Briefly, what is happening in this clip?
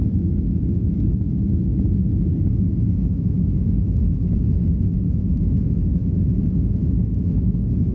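Jet airliner's engines at takeoff power heard inside the cabin during the takeoff roll and liftoff: a loud, steady, deep rumble.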